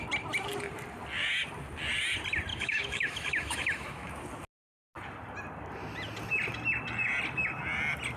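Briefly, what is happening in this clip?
Ducks and other birds calling on a pond.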